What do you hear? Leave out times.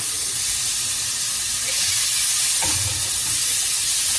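Zucchini slices sizzling quietly as they pan-fry in a stainless steel skillet, a steady soft hiss.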